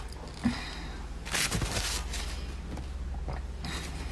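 Chewing a mouthful of frozen ice, with one loud sharp crunch about one and a half seconds in and a few faint smaller crunches after.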